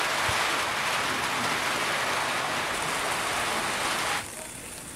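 Steady hiss of rain, which drops away suddenly about four seconds in, leaving a fainter hiss.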